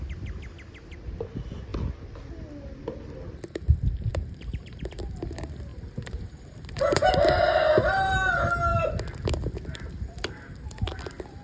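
A rooster crowing once, one call of about two seconds starting about six and a half seconds in, over scattered light clicks and taps.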